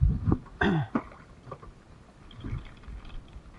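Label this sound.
cough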